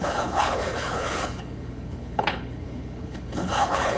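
Wooden moulding plane cutting a shaving along the chamfered edge of a board, shaping a Roman ovolo: two rasping strokes, the first a little over a second long, the second starting near the end, with a short knock between them.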